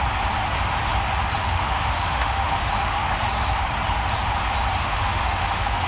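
A steady noise bed: a low rumble under a hiss, with a faint high chirp repeating about every two-thirds of a second.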